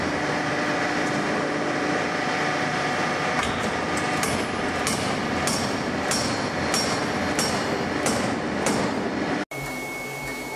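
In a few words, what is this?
power hammer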